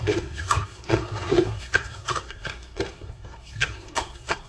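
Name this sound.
ice chewing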